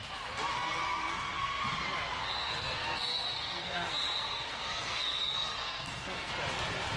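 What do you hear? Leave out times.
Indoor volleyball gym ambience: overlapping chatter of players and spectators echoing in a large hall, with volleyball hits and several short high squeaks scattered through.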